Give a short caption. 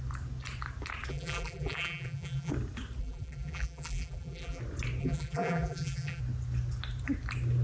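Young XL American Bully puppy suckling at a baby bottle: faint, irregular wet smacks and clicks of its mouth on the nipple, with a couple of sharper smacks. A steady low hum runs underneath.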